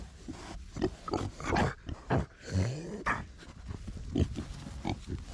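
Young pigs crowded close together, grunting and snorting in short irregular sounds, with a few louder ones around two seconds in.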